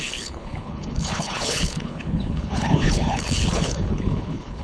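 Penn Battle II 2500 spinning reel being cranked in three short spells, a whirring rattle, while a hooked fish is played, over a steady low rumble.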